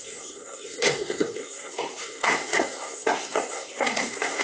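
A spoon stirring thick masala paste in a pan, knocking and scraping against the pan in a string of irregular clicks, the loudest about two and a half seconds in. It is the salt just added being mixed into the paste.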